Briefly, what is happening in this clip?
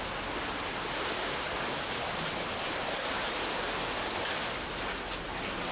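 Sea water washing and rushing steadily.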